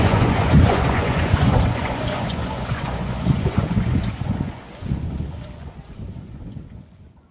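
Wind noise on the microphone over water sloshing as a person wades through floodwater, fading out over the last few seconds.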